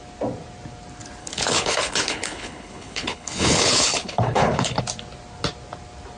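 Rustling and light knocking as gloved hands handle and shift a painted board on a paint-pouring spinner, with one louder rustle about three and a half seconds in.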